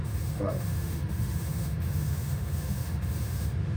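An airbrush spraying a light tack coat of 2K clear coat onto a slot car body, a steady hiss of air and atomised clear, over a steady low rumble.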